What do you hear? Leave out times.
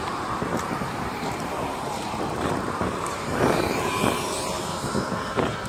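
Wind buffeting a phone microphone in irregular gusts over a steady outdoor rumble.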